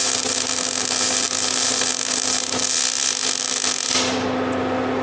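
MIG welding arc from an ESAB Migmaster 250 sizzling steadily during a short touch-up pass on a chain-hook weld, cutting off about four seconds in. A steady hum runs underneath throughout.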